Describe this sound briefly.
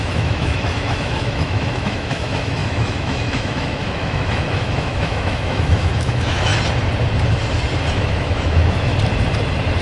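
Freight train cars rolling past at close range.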